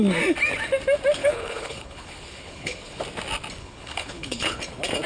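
Mountain bike rolling over a rocky dirt trail: scattered knocks and rattles from the bike over the rough ground, with a brief voice near the start.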